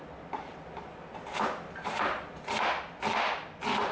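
Chef's knife dicing an onion on a plastic cutting board, with five sharp knocks of the blade on the board about every half second, starting about one and a half seconds in. No towel is under the board to dull the knocks.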